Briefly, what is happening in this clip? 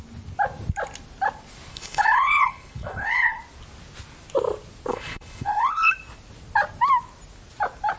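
Kitten mewing over and over in short, high calls, each rising and falling in pitch, sometimes two or three in quick succession.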